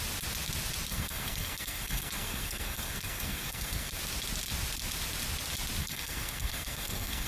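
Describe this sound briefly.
Small wood campfire crackling faintly, with irregular sharp pops and snaps over a low steady rumble.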